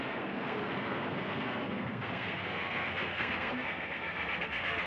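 Recorded steam train running on the rails: a steady, loud rushing rattle.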